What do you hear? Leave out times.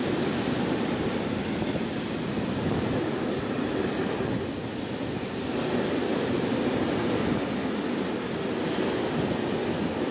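Freight train of tank wagons passing close by: a steady loud rumble of wagons rolling on the rails, with the clickety-clack of wheels clattering over rail joints.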